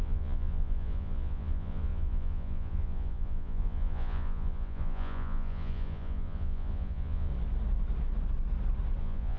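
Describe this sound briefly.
Loud, steady low rumble of a car's engine and tyres heard from inside the cabin while driving along a town street.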